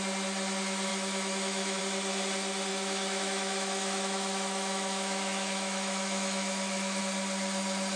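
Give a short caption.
An electric sander hooked to a dust-extraction hose runs steadily on Tasmanian oak.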